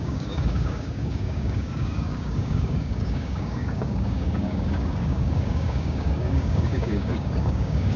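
Steady low rumble of a vehicle travelling over a gravel road, with wind buffeting the microphone.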